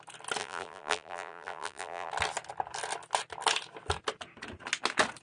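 Plastic action-figure packaging being handled and pulled apart: a dense run of irregular crinkles and clicks.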